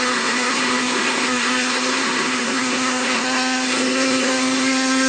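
Countertop electric blender running steadily, blending a liquid mix of condensed milk, milk and egg yolks: a loud, even motor whir with a steady hum whose pitch creeps slightly upward.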